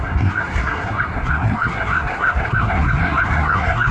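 Emergency vehicle siren in a fast yelp, sweeping up and down about three times a second, over a steady low rumble.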